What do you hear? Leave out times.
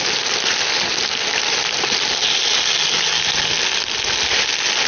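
Food frying in a hot pan.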